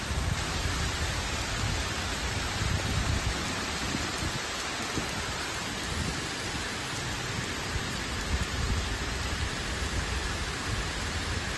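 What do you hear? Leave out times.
Heavy rain pouring steadily onto grass, leaves and wet pavement, a dense even hiss.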